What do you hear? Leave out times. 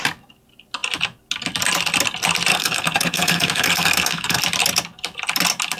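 Fast typing on a Deck Legend mechanical keyboard.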